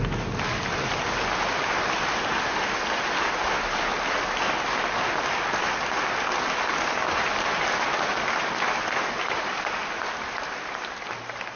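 Concert audience applauding: steady applause that thins into a few separate, distinct claps in the second half and fades out near the end.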